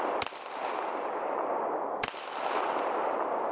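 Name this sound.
pistol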